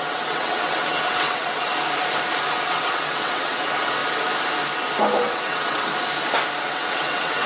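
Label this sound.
bandsaw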